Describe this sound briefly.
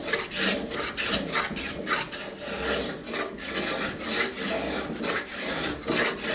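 Hand plane taking repeated quick strokes along a wooden billet held in a bench vise, each pass a rasping shave of wood as it squares the stock and smooths away saw marks.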